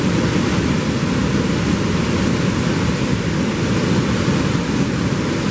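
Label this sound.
dam spillway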